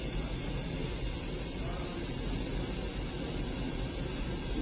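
Steady, even rushing noise of a bakery's gas-fired rotating bread oven and its machinery running, with a deep rumble underneath and no distinct knocks or clatter.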